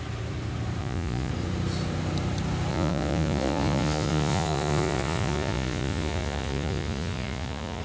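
A motor vehicle's engine passing by, a low hum that swells to its loudest about halfway through and then fades.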